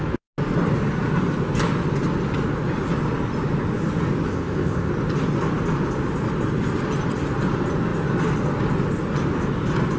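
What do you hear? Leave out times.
Steady rumbling ambience of a large airport concourse, with a few faint clicks.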